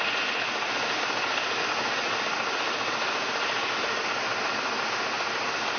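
Hwacheon HL-460 engine lathe running, a steady mechanical drone from its geared headstock and drive that holds even throughout.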